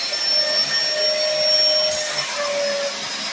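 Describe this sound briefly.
Vacuum motor of an upholstery spray-extraction cleaner running steadily while its hand nozzle is drawn across sofa fabric. A continuous rushing whine carries a humming tone that wavers slightly in pitch.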